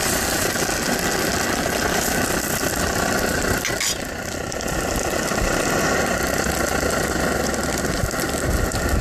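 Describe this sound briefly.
Svea 123 white-gas stove burning with a steady rushing noise under a cast iron pan, turned down from a high flame.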